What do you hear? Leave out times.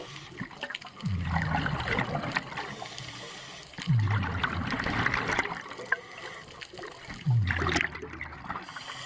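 Scuba diver breathing through a regulator underwater.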